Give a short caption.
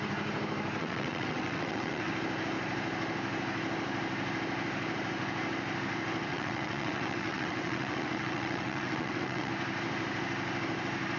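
2013 Aprilia Shiver 750's V-twin engine idling steadily through an aftermarket exhaust.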